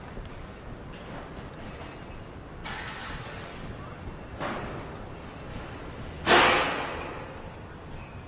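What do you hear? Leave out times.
Busy city street traffic noise, broken by a few short sudden noises.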